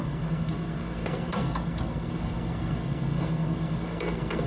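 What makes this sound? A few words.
dent puller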